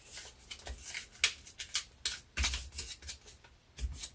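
A sheet of paper rustling and crinkling faintly in short, irregular crackles as it is folded and creased by hand, with a couple of soft low thumps of hands against the table.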